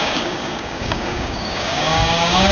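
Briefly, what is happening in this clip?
Chainsaw engine running at a low idle, its pitch wavering, with a couple of sharp knocks.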